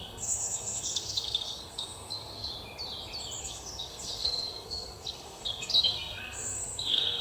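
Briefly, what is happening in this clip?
Great spotted woodpecker nestlings calling from their nest hole: a long run of short, high, repeated calls over a steady low background rumble.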